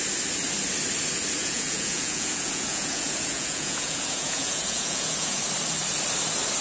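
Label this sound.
stream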